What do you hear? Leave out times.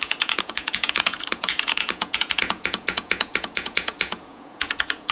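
Odin Nova65 aluminum keyboard with a polycarbonate bottom, fitted with Gateron Ink Black V2 switches lubed with Tribosys 3203 on an aluminum plate, typed on fast and steadily. The keystrokes are clacky, with little echo.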